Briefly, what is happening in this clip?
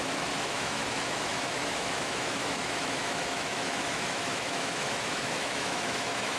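A steady, even hiss that stays the same throughout, with a couple of faint steady tones beneath it.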